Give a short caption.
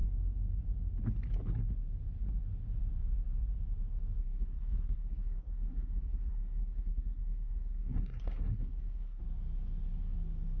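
Steady low rumble of a car's engine and tyres heard from inside the cabin.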